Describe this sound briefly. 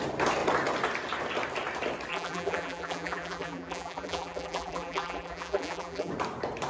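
A small group applauding by hand.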